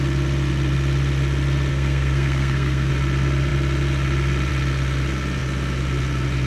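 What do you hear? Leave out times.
Diesel engine of a compact construction machine running steadily.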